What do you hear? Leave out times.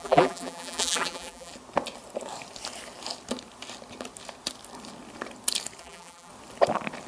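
Close-miked eating of soft packaged snack cakes: biting and chewing.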